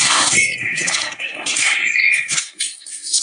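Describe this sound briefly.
Hands sloshing and squelching through shallow muddy water in irregular splashes, groping in the mud for fish.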